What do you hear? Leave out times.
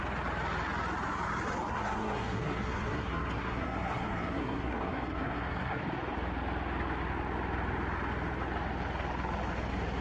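Bell Boeing CV-22 Osprey tiltrotor hovering with its proprotors tilted upright.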